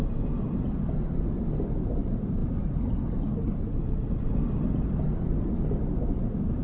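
A steady low rumble with no clear pitch.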